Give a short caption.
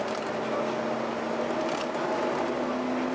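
Volvo B7TL double-decker bus heard from inside on the upper deck.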